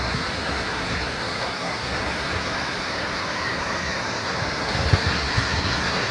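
Steady rushing outdoor noise, with wind buffeting the phone's microphone in a few low thumps a little after four and a half seconds in.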